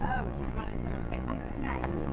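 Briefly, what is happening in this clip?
Brief, indistinct voices over a steady low background rumble of outdoor ambience.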